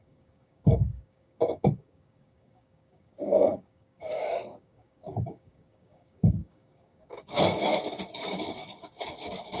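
A roll of deco mesh being handled and unrolled on a work table: a few short bumps and rustles, then a longer crinkling rustle from about seven and a half seconds in as the mesh is pulled off the roll.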